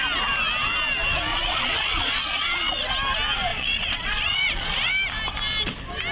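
A crowd of many high-pitched voices shouting and cheering over one another, with a brief dip near the end.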